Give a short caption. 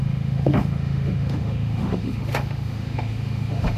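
Small boat's engine running steadily at idle, with a few scattered knocks and splashes as a hooked pole works in the water beside the hull.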